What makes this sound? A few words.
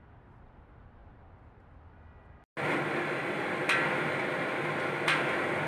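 boiling syrup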